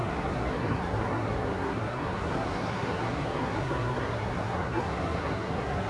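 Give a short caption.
Steady outdoor background noise, an even low rumble with hiss that does not change.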